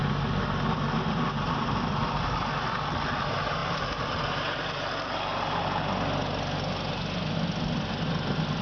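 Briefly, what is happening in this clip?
Bobcat skid steer's engine running steadily while the machine plows snow with a front-mounted blade.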